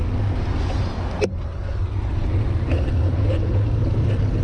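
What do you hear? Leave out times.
Riding a bicycle along a road shoulder: a steady low rumble of wind on the bike-mounted camera's microphone, with road traffic and scattered clicks and rattles from the bike.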